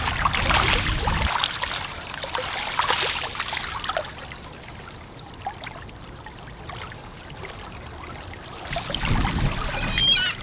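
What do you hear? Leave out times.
Shallow sea water washing over pebbles and low rocks at the shoreline, trickling and clicking among the stones.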